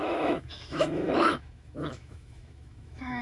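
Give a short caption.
Four-week-old Cane Corso puppies growling and whining as they squirm against a person's lap.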